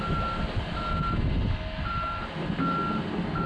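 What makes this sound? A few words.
backup alarm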